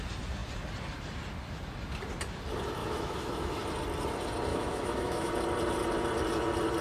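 CSX freight train rolling over the tracks. From about two and a half seconds in, a long steady blast of the locomotive's air horn sounds over it and cuts off just before the end.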